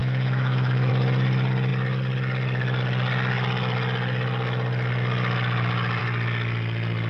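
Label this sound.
floatplane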